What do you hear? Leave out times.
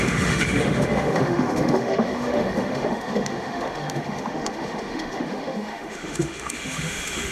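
Underwater scuba sound: a rushing, bubbling noise of air exhaled through a diver's regulator.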